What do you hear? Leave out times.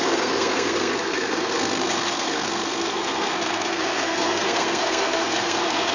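Motor-driven chaff cutter (fodder chopping machine) running steadily, its 2 HP motor and four-blade cutter head spinning.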